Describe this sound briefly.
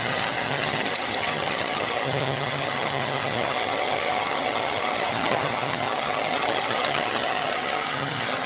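Steady rushing air noise from a running fan-type appliance.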